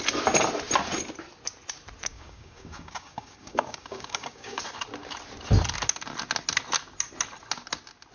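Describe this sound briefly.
Wood rubbing and scraping by hand as a violin's ribs and upper block are worked for gluing, in two long stretches with a short pause between.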